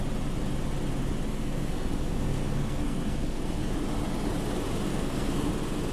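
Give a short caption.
Eurocopter AS350 B2 Écureuil helicopter heard from inside the cabin: the steady, loud drone of its turbine engine and main rotor running at flight power.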